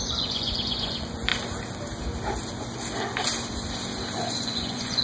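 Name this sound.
bird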